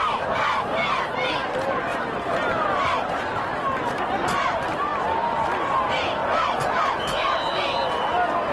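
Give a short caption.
Football spectators in the stands, many voices talking and calling out over one another in a steady crowd babble.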